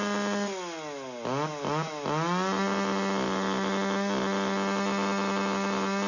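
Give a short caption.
Makita-badged two-stroke chainsaw, built on the Echo 281 design, revved to full throttle and held at high, steady revs, running strong.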